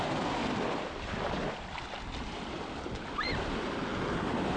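Baltic Sea waves washing onto a sandy beach, with wind buffeting the microphone. A brief high cry about three seconds in.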